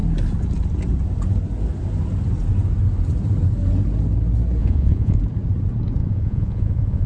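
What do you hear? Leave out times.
A car running, heard from inside its cabin as a steady low rumble.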